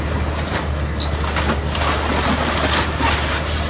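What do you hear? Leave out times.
Link-Belt 160 tracked excavator's diesel engine running steadily under load while its arm tears into a wood-frame house, with irregular cracking, splintering and crashing of timber and debris and a few brief high squeals.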